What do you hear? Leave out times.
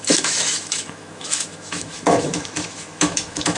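Large kitchen knife slicing raw chicken breast, the blade knocking down through the meat onto the plate and worktop in a few separate strikes.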